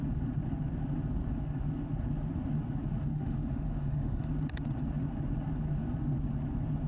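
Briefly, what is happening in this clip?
Road bike tyres rolling on the road surface, a steady hum at cruising speed.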